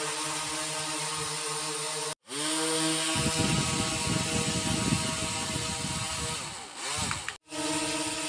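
Four small drone motors with propellers whine steadily on a homemade RC boat, holding several pitches at once. The sound breaks off sharply twice. After the first break the whine rises in pitch and a rough low rumble joins it, and the pitch then swings up and down before the second break.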